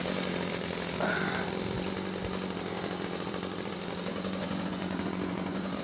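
Two-stroke chainsaw engine running steadily at one even pitch without revving. A brief louder, higher sound comes about a second in.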